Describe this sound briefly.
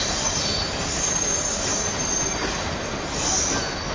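Long rake of Maharajas' Express passenger coaches rolling slowly past over the rails, wheels squealing against the rails in high-pitched screeches that come and go over a steady rumble.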